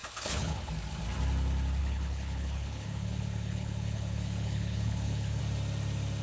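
2010 Dodge Grand Caravan's 3.3 L V6 starting on its newly replaced starter motor: a brief crank, and the engine catches within about a second. It flares up, then settles into a steady idle about three seconds in, running with further faults that can be heard, by the mechanic's account.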